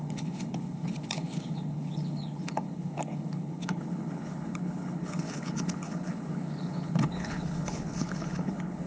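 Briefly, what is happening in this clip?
Hand tools clinking and tapping on the metal of a car gearbox: irregular sharp metallic clicks and knocks.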